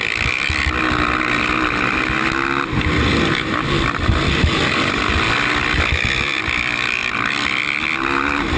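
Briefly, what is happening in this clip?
Suzuki LTR450 quad's single-cylinder four-stroke engine racing hard, heard on board, its revs rising and falling again and again over a heavy rough rumble.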